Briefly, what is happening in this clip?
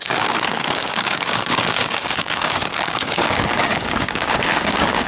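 Tortilla chips shaken out of a crinkly foil snack bag.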